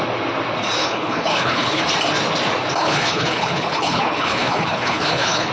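Water running from a tap into a metal kitchen sink as hands are washed under it, with a few sharp clacks about every second and a half.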